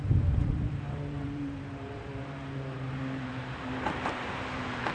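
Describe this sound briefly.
Road traffic at an intersection.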